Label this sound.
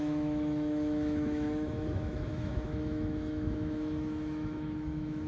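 model airplane engine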